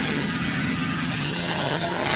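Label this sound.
race car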